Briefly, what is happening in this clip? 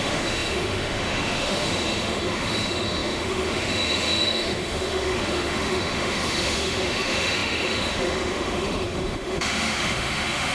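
Boeing 767-300 freighter's jet engines running at low power with a steady whine, at pushback and taxi.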